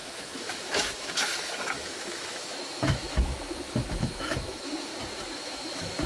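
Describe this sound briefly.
Irregular knocks and clicks of things being handled.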